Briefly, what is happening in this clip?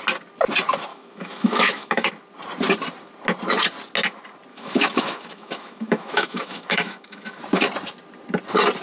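Coated chipboard panels and shelf boards clacking and knocking as they are set onto one another to dry-fit a shelf unit.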